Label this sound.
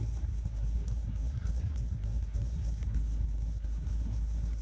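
car exhaust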